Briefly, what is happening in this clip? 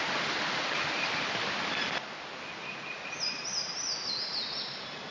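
Outdoor ambience after rain: a steady rushing hiss.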